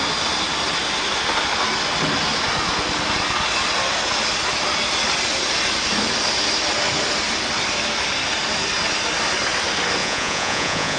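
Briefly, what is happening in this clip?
A small electric model train running around its track layout: a steady, even whirring hiss with no breaks.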